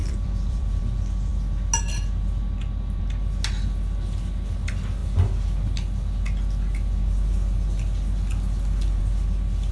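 A metal spoon and ladle clinking against ceramic plates and bowls while eating: a few sharp clinks, the loudest about one and a half seconds in with a short ring, over a steady low hum.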